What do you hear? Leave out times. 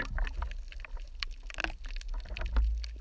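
Underwater sound picked up by a camera below the surface: a steady scatter of small clicks and crackles.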